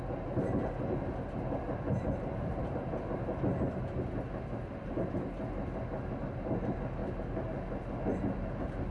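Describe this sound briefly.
Tram running along city street track, heard from inside at the front: a steady rumble of wheels on rails and running gear.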